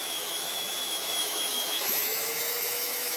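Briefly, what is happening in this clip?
Angle grinder with a sanding disc grinding the steel of an axe head, a loud steady motor whine over a gritty grinding hiss.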